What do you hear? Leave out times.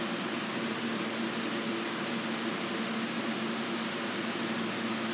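R160 subway train pulling out of the station and running past close by, a steady noise of wheels and motors.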